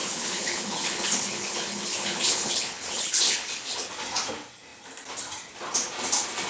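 Shower running in a stall, water spraying and splashing in a steady hiss that dips briefly about two-thirds of the way through.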